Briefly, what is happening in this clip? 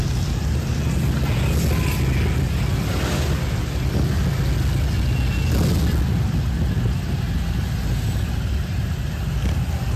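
Motorcycle engines rumbling loudly and steadily.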